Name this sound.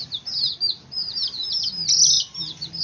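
chick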